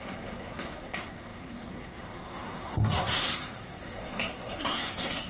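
A kitten pouncing at the wall: one loud thump as it lands against the wall about two and a half seconds in, followed by scrabbling, then a few lighter taps and scuffs.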